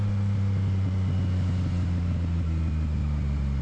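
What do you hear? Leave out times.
Yamaha MT-09's inline three-cylinder engine through an Akrapovic exhaust, under way in traffic.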